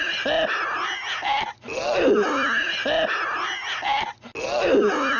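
A man's loud, harsh smoker's cough, hacking over and over with only brief breaks about one and a half seconds in and again near the end.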